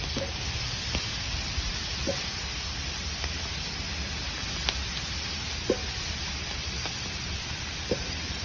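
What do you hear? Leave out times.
Potato wedges sizzling in oil on a Blackstone flat-top griddle, freshly flipped: a steady frying hiss with a few small pops and ticks.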